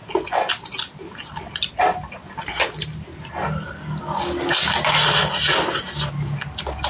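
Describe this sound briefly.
A man slurping instant noodles up from a wok and chewing them with wet, clicking mouth sounds.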